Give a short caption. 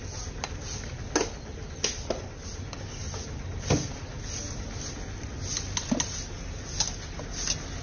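Metal ladle knocking and scraping against an aluminium pot of boiling milk tea as it is stirred and lifted, in irregular clinks, over the steady low rush of the burner flame.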